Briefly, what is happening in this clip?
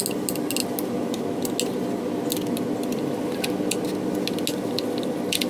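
Metal tools and parts clicking and clinking as a screwdriver works at the brush holders and springs in the brush end housing of a brushed 48 V golf cart motor.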